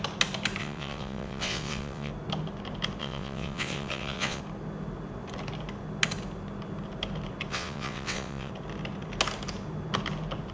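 Typing on a computer keyboard: irregular runs of key clicks with short pauses between them, over a low steady hum.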